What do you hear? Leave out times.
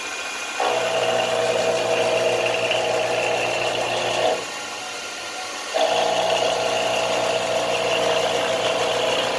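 Enshu SBV400 CNC vertical milling machine cutting a steel plate, running with a steady whine and hum.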